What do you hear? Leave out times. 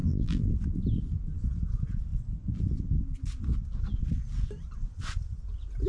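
People's voices over a steady low rumble, with scattered knocks and clicks.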